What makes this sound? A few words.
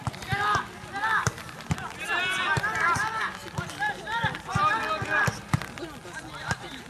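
voices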